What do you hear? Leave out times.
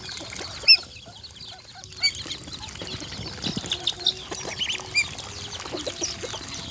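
Chickens and ducks calling together: a steady scatter of short high chirps and peeps with clucking, broken by a few sharp clicks.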